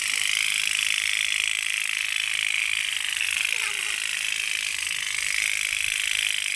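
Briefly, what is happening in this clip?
Tin pop-pop toy steam boats running on water, their candle-heated engines making a steady high buzz that wavers slightly in pitch.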